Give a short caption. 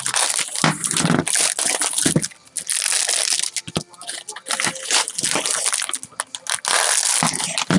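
Plastic wrapping of a 1986 Fleer baseball card rack pack crinkling and tearing as it is pulled open by hand and the wax packs are worked free, in irregular bursts of crackling with short pauses.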